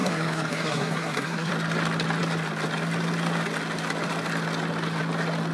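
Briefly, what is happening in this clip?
Small quad ATV engine running at a steady pitch, growing fainter as the quad rides away.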